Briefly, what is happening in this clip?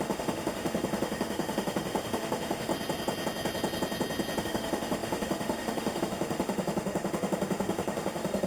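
Huey helicopter running in flight, heard from inside the open cabin, with the rotor beating in a steady, rapid pulse.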